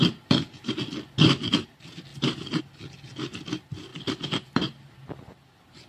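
Stone pestle grinding and scraping chilies, garlic and shallot against a stone mortar (cobek, ulekan) to make sambal. It is a run of short, uneven grinding strokes, about three a second, which fade to quieter scraping in the last second or so.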